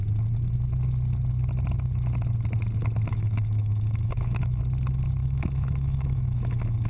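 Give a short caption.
Yamaha Vino 125 scooter's small single-cylinder four-stroke engine running steadily while riding, heard from on board as a loud low drone that rises and falls a little with the throttle.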